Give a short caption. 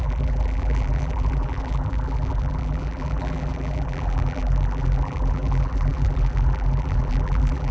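Heavy diesel machinery running: a steady, loud low rumble with a faint whine above it and a few light knocks.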